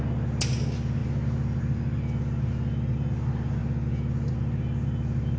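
Steady low mechanical hum with a single sharp click about half a second in.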